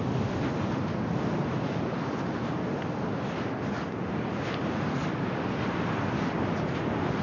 Prainha, Ceará, Brazil - Walking on the beach Prainha
Recording the sound environment of the beach scene from the movie "O que tem na caixa?" directed by Angelica Emilia. Sound recorded by Mapurunga Marina.